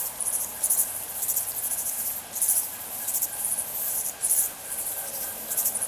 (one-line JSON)
{"title": "Negast forest, Sumpfwald, Rügen - Muteswans fly over", "date": "2021-08-06 03:11:00", "description": "It's the wings, the feathers that make the sound\nzoom f4 and array-board with Pui5024 electret capsules", "latitude": "54.38", "longitude": "13.28", "altitude": "2", "timezone": "Europe/Berlin"}